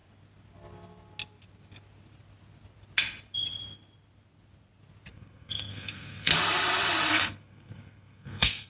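Gold clock-face butane torch lighter being worked: metal clicks of the lid and mechanism, then a sharp ignition click and about a second of jet-flame hiss that cuts off. Further sharp clicks follow as it is handled.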